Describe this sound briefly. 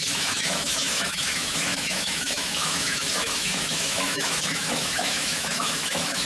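Kitchen tap running into a sink while hands are washed under it.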